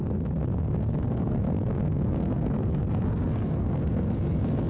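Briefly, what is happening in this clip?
Recreated earthquake sound: a loud, continuous deep rumble with no separate impacts.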